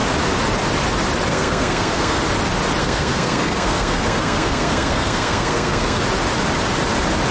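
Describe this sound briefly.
Steady rush of water from a rocky mountain creek spilling over boulders, an even hiss with no breaks.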